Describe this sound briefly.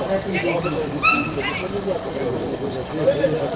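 Indistinct, distant voices talking.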